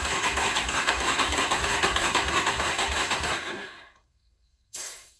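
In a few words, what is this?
engine starter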